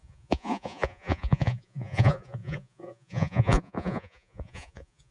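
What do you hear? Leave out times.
Close-up ASMR scratching and tapping on a hard surface: irregular scrapes and sharp taps.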